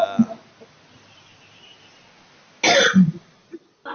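A man coughs once into a nearby microphone, about three seconds in, a short harsh burst after a quiet pause.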